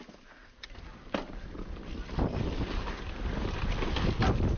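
Wind buffeting the microphone of a mountain bike rider, building to a loud rumble from about a second in, with a few sharp knocks from the bike on rough trail.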